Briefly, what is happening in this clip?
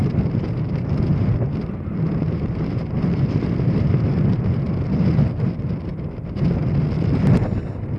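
Wind buffeting the microphone: a loud, gusty low rumble that swells and eases.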